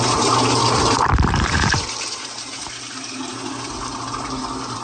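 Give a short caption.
Water spraying from the fill nozzle into the tub of a Fisher & Paykel top-load washing machine as it fills, a loud steady rush.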